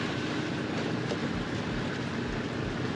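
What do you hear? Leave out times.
Boat engine running at a steady idle, a low even hum, with wind buffeting the microphone.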